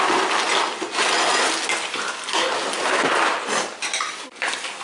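Paper and plastic wrapping crinkling and rustling in several swells, with a few sharp clicks, as a paper slip is pulled out of a cereal box and unfolded.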